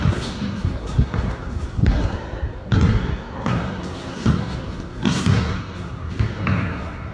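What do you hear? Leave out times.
Basketball dribbled and bouncing on a hard court, irregular thuds one after another, with indistinct voices.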